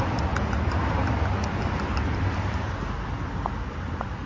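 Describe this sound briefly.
Outdoor city street noise: a steady rumble of traffic.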